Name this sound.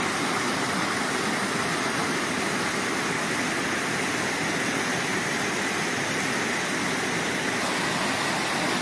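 stream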